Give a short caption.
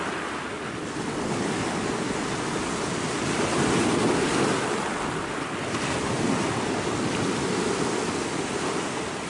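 Small waves breaking and washing up on a sandy beach.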